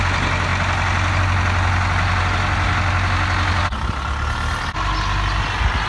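A vehicle engine running steadily with a low, even hum. About three and a half seconds in, it cuts to a rougher low rumble.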